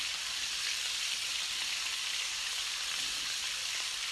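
Raw ground beef frying in hot olive oil, a steady sizzle, as it is broken up in the pan with a spatula. The meat has just gone into the preheated pan and is starting to brown.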